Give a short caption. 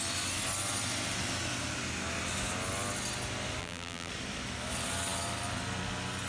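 Several small-engine brush cutters running under load, cutting rice stalks, their engine pitch rising and falling.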